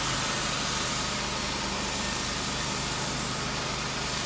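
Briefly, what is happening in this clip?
Timberking B-20 portable sawmill's engine running steadily.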